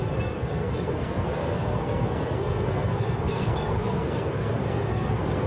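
Diesel locomotive approaching at a distance, an ALCO RSD-16 hauling a train of loaded mineral hoppers: a steady low engine rumble growing slowly louder.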